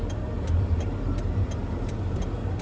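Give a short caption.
Inside a car creeping through traffic.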